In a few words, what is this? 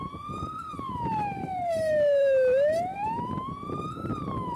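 police siren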